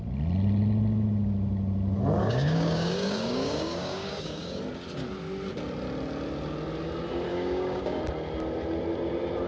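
Two supercharged V8 drag cars, a C7 Corvette ZR1 and a Dodge Demon, rev up and hold their revs at the starting line, then launch hard about two seconds in. They pull through the gears, with the engine note rising, dropping at each upshift and rising again as they run down the quarter mile.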